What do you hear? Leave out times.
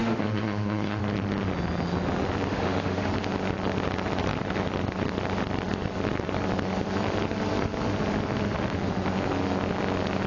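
DJI Phantom 2 quadcopter's electric motors and propellers buzzing steadily as heard from the GoPro mounted on the drone, with wind noise over the microphone.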